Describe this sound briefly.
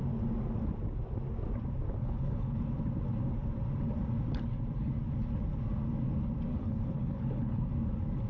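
Wind and tyre noise of a road bike racing at speed, picked up by a bike-mounted action camera.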